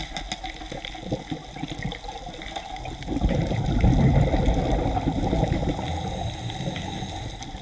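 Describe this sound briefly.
A scuba diver breathing through a regulator, heard from inside an underwater camera housing.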